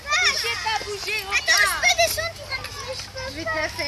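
Several children's high-pitched voices calling out and chattering over one another.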